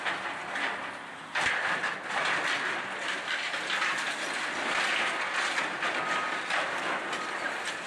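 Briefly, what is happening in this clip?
Excavator tearing down a wooden storefront awning: irregular crunching, cracking and clattering of breaking timber and falling debris.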